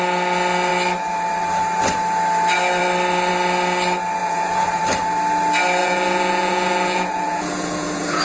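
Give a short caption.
Mazak Integrex CNC mill-turn machine cutting metal.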